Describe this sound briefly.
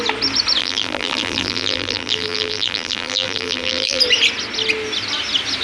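A flock of young chicks peeping constantly in rapid, high chirps, with lower, softer warbling calls underneath.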